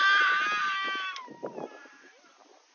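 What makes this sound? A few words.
cry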